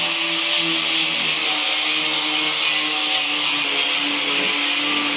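Angle grinder with a carving disc running steadily as it cuts into a block of cedar, with a continuous high, gritty grinding.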